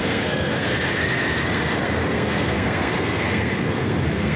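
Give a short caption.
Jet airliner engines running.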